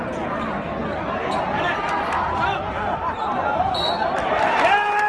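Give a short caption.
Live basketball game sound heard from the bleachers in a gymnasium: a basketball dribbling on the hardwood amid spectators talking and calling out, echoing in the large hall.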